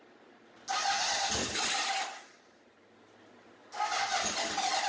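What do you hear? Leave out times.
The electric starter of a 1977 Honda CB750's air-cooled inline-four cranks the engine after ten years of storage. It runs in three goes.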